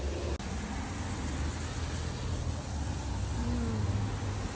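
Steady street traffic noise: a constant low rumble of cars passing on a city road.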